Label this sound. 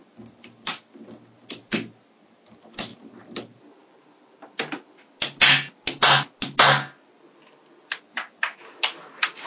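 magnetic balls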